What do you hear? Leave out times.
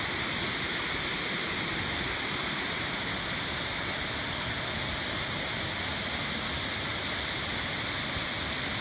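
Wahkeena Falls, a tall waterfall, pouring into its pool.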